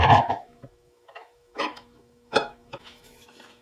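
Handling rustle, then a few sharp metal clicks, as a screwdriver shaft is seated upright between the soft jaws of a bench vise and clamped.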